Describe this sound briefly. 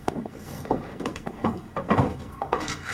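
Bottles and jars knocked and shuffled about on the shelves of a bathroom medicine cabinet: a run of irregular clicks and clunks.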